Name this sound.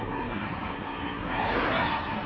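jet airliner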